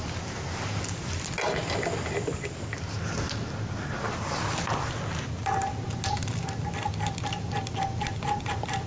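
Light clicks and knocks of pneumatic air-line fittings being handled and coupled onto a pipe-cleaning machine's air motor, coming thicker in the second half. A faint steady tone joins in about five and a half seconds in.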